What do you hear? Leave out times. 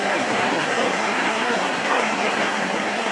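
Creek water rushing, an even, loud hiss of flowing water.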